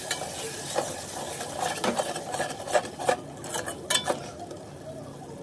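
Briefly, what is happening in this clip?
A metal spoon stirring boiled eggs in masala in an aluminium pot, clicking and scraping against the pot's side at an irregular pace, over a faint sizzle of the masala cooking.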